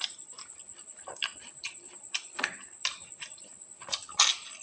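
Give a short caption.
Close-miked eating of crisp fried pani puri shells: repeated crunching, chewing and wet mouth sounds.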